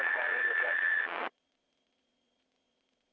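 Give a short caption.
A brief aviation radio transmission in the headset.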